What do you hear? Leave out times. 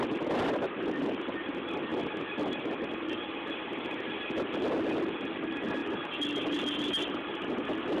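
Steady engine and road noise heard from inside a moving vehicle on a hill road.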